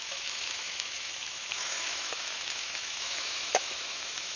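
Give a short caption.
Raw chicken drumsticks sizzling as they are laid on a hot cauldron-lid griddle (sotttukkeong), with sharp clicks of metal tongs against the lid now and then.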